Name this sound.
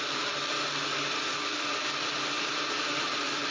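blender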